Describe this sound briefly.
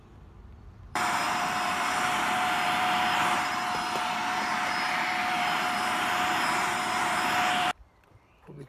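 Vacuum cleaner running with a steady high whine.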